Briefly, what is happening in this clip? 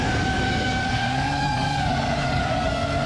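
FPV quadcopter's electric motors whining.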